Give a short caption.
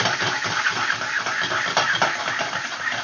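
Diced potatoes with bacon, onion and sausage sizzling and clattering in a frying pan as the pan is tossed, full of small rattling knocks; this is the first toss of pan-fried potatoes whose underside is already golden brown.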